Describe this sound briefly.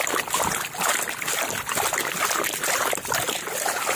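Muddy water splashing and sloshing in a metal basin as a plastic toy truck is scrubbed and swished through it by hand.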